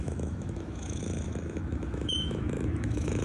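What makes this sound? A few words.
cat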